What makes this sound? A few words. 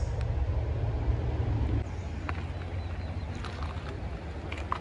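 footsteps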